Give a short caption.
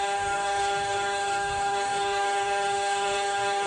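AC TIG arc on aluminum from a Miller Dynasty 350 inverter welder, set to 200 Hz and 75% electronegative balance, burning as filler rod is fed in: a steady, loud, high-pitched buzz that holds an even pitch throughout.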